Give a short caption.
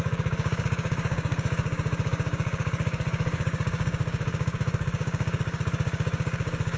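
Kohler K91 single-cylinder engine on a 1957 Wheel Horse RJ-35 garden tractor running steadily and evenly, warming up after a cold start.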